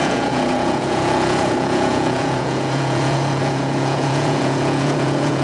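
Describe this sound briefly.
Tohatsu 5 hp four-stroke outboard motor running steadily at cruising throttle, pushing a small aluminum boat.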